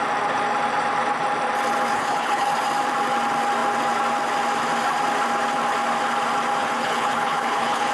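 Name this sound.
lathe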